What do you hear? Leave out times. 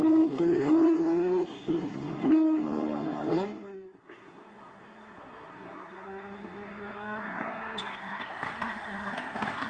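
Škoda Fabia Rally2 rally cars' turbocharged four-cylinder engines at stage pace.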